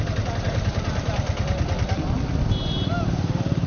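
A tractor's engine running steadily close by, a low rapid chugging, with voices around it.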